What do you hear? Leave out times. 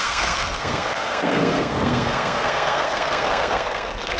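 Dry chicken feed pouring from a sack into a plastic poultry feeder, a steady rain-like hiss.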